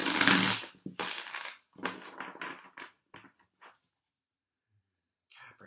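A deck of tarot cards being riffle-shuffled by hand: two loud bursts of flicking cards in the first two seconds, then a run of shorter, softer shuffles that fade out about four seconds in.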